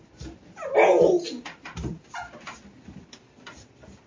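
A single short cry that falls in pitch, about a second in, with soft scattered taps around it.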